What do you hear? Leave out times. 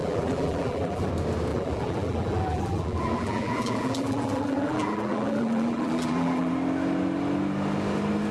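A BMW Z3 2.8 Roadster's straight-six engine heard from inside the cabin on track, with the revs climbing in several long rises and dropping back between them as the car accelerates, shifts and slows for corners. Steady road and wind noise runs underneath.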